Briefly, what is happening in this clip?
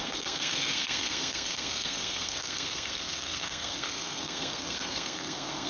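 Food frying in hot oil, a steady sizzle with scattered clicks and scrapes of a stirring utensil.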